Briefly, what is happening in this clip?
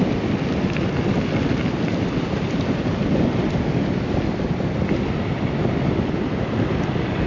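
Heavy, steady wind buffeting on an action camera's microphone as an e-mountain bike descends at around 73 km/h.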